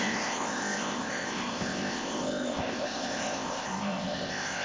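Cordless Bravura pet clippers running with a steady, quiet hum as the blade clips through a Persian cat's matted, pelted coat.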